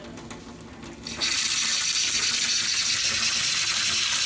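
Tap water running into a stainless-steel sink over hands being washed; the flow turns full and loud about a second in, then runs steadily.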